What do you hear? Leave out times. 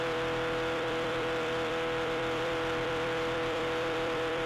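Powered parachute's engine and pusher propeller running at a steady cruise: a loud, even drone that holds one pitch throughout.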